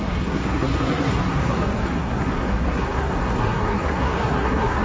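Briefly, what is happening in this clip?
A car passing on the road.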